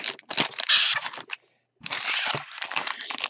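Plastic wrapper of a Bowman Draft baseball card pack crinkling and tearing as it is ripped open by hand. It comes in two noisy stretches with a short pause a little past halfway.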